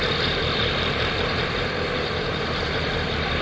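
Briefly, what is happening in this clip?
A boat engine running steadily as a low pulsing drone.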